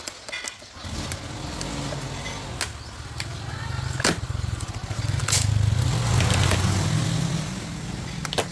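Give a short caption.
Sharp clicks and knocks.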